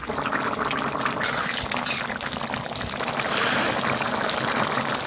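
Fish and cauliflower curry bubbling in an iron kadai over a wood fire: a steady wet bubbling with many small pops, growing louder about a third of half a second in.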